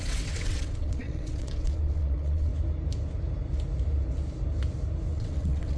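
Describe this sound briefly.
Steady low background rumble.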